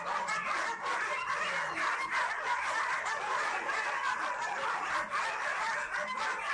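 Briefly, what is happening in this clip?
Many dogs barking at once in a dense, unbroken din.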